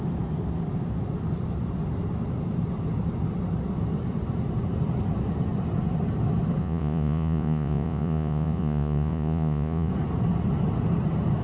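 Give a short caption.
Steady cabin noise of a Philippine Airlines jet airliner in cruise flight: an even, low rush of engines and airflow heard through the fuselage by the window.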